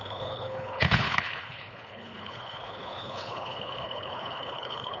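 A 30 mm Italian single-shot comet firework, a White Strobe Comet with White Strobe Line, fires once about a second in: one sharp bang that dies away over about half a second. A steady high trill carries on in the background.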